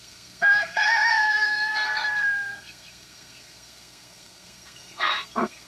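A rooster crowing once: a single long call of about two seconds, starting about half a second in. Near the end come a few short, breathy bursts.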